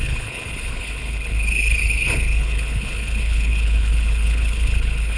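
Old tractor's engine running as it drives across the beach sand, a low rumble that grows louder about one and a half seconds in and drops off suddenly just before the end.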